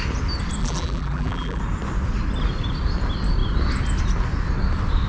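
Several songbirds chirping and twittering in short, high calls scattered throughout, over a steady low rumble.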